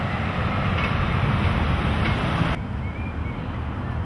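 Outdoor street ambience: a steady low rumble and hiss, with no voices. The hiss drops abruptly about three-quarters of the way through, and a faint short high chirp follows near the end.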